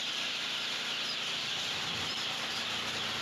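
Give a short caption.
Hundreds of six-day-old broiler chicks peeping all at once in a dense, continuous chorus, over a steady low mechanical hum.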